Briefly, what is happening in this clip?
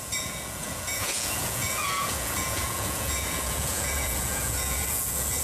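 Metra bilevel commuter train pulling into the station and rolling slowly past, its wheels rumbling on the rails.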